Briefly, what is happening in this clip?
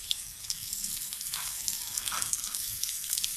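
Flour-and-egg-coated chicken drumsticks frying in hot oil in a frying pan.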